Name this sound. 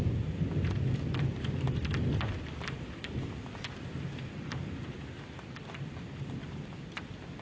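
thunderstorm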